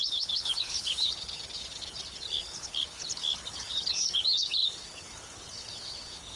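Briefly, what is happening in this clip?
Stonechat vocalizing.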